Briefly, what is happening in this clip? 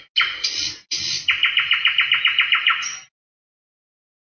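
Songbird singing. It gives a few short high chirps.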